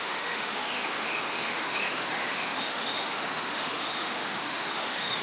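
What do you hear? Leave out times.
Mountain stream water rushing and splashing steadily over boulders.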